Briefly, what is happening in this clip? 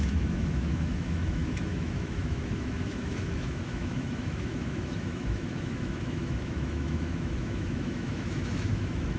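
Jet airliner cabin noise while taxiing.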